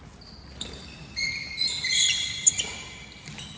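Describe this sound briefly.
Badminton doubles play on a wooden indoor court: sharp racket hits on the shuttlecock, footsteps, and short high squeaks of shoes, echoing in a large hall. Players' voices come in now and then.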